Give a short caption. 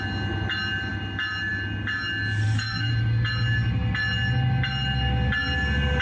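Metrolink's EMD F125 diesel locomotive pulling away from a stop.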